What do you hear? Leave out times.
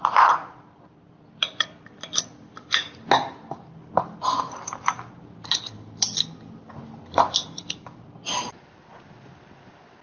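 Refinished wooden shotgun stock and steel action parts handled and fitted together, knocking and clicking against each other and the table.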